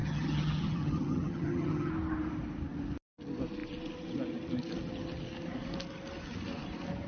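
A motor vehicle running along a road: a steady engine hum over rumbling road noise. The sound drops out completely for a moment about two and a half seconds in, then the hum resumes at a slightly higher pitch.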